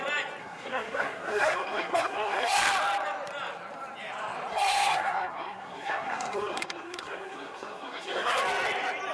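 Footballers' voices shouting and calling to one another during play, several at once, inside a large air-supported dome; two loud drawn-out shouts stand out about two and a half and four and a half seconds in.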